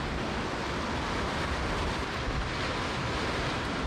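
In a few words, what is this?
sea waves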